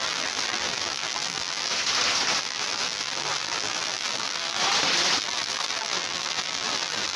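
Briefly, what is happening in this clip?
Hailstorm: hailstones and heavy rain pelting the street and nearby surfaces, a loud, dense, steady patter of countless small hits.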